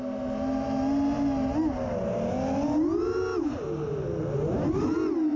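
Brushless motors of a 5-inch FPV racing quad (T-motor Velox 2207.5 2550kv on 4S, Gemfan Hurricane 5143 props) whining, the pitch swelling and dropping with the throttle: steady at first, then climbing sharply about three seconds in and again about five seconds in. Wind rushes over the onboard camera's microphone underneath.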